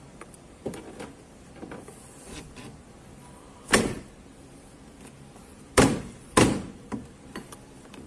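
Plastic lower trim under a car's front bumper being pressed and knocked back into place by hand: a few light taps, then three sharp knocks about three and a half, five and a half and six and a half seconds in.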